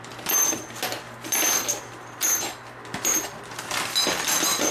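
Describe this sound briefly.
Small metal baffle parts of a Thunderbeast Takedown 22 rimfire suppressor clinking against each other as they are handled and put into a plastic Ziploc bag. There is a string of separate bright, ringing clinks.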